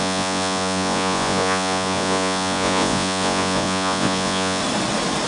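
Steam hissing steadily from a standing LMS Stanier Black Five 4-6-0 steam locomotive.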